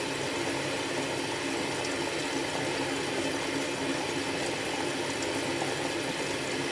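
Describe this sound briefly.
Miele Novotronic W715 front-load washing machine taking in water for a rinse: a steady, unchanging rush of water flowing into the drum.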